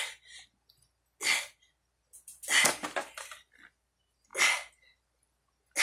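A man's hard, forceful breaths out as he strains through weight-lifting reps: five short, loud puffs about one every second and a half.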